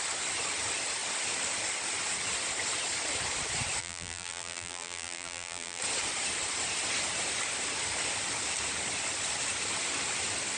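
Steady rush of flowing water from a waterfall and stream, an even hiss that does not change.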